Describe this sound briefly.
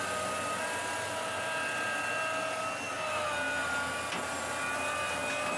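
Liebherr R984C crawler excavator running, with a whine from its engine and hydraulics that steps up and down in pitch as the boom and bucket move.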